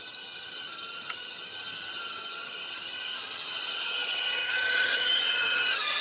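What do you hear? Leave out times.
Multirotor camera drone's propellers whining.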